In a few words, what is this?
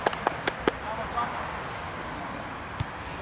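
clapping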